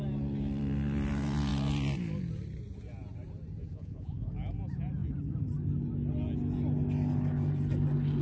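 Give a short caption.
Dune buggy and sand rail engines running hard across open sand, their drone rising and falling in pitch as the vehicles pass.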